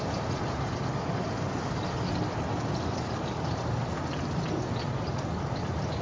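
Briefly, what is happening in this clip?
Plantain slices frying in hot olive oil in a pot: a steady sizzle with many small crackles and pops.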